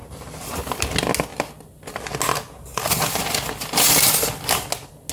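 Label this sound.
paper bag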